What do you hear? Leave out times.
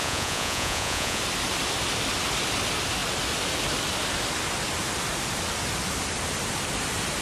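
Cummins Falls heard from right beneath it: a loud, steady rush of falling water with no let-up.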